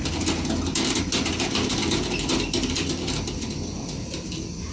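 Light clicking and rattling of metal kitchenware being handled, with a few sharper clicks in the first second and a half and quieter rattling after.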